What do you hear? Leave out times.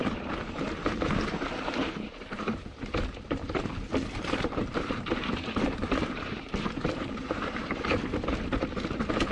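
Santa Cruz mountain bike ridden down a rough rock trail: continuous tyre noise over the rock, with frequent irregular knocks and rattles from the chain and frame as it hits the bumps.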